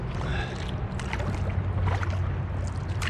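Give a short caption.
Kayak paddling: water splashing and dripping in short irregular strokes from the paddle, over a steady low rumble.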